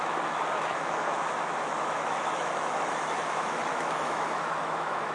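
Steady noise of freeway traffic, with the low, even hum of an idling engine underneath.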